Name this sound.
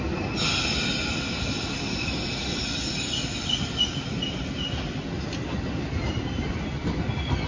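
train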